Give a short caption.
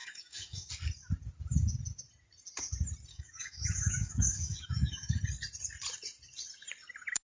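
Small birds chirping.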